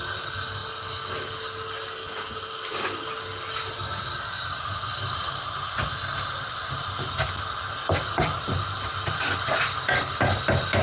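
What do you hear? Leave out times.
Spatula knocking and scraping against a non-stick frying pan while stirring pineapple pieces in butter and powdered sugar: irregular clusters of sharp taps.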